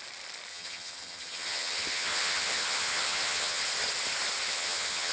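Tomato, chili and ginger masala sizzling steadily in oil in an aluminium kadai, the masala being fried down. The sizzle turns louder about a second in, as the spices are stirred through.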